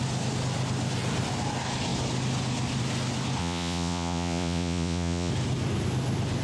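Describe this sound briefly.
BNSF freight train of enclosed autorack cars rolling past: a steady rumble of steel wheels on rail.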